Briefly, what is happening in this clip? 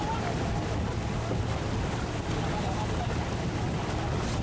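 Steady wind buffeting the microphone over rushing water, recorded from a boat moving on a river.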